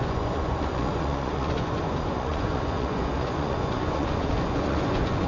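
Inside the cab of a 1987 Land Rover Defender 110 on the move: steady road noise from its 3.9-litre Land Rover V8 and tyres, a low even rumble at a constant pace.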